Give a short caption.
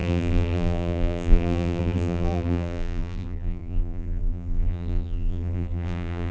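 Wind buffeting the camera's microphone during a tandem paraglider flight.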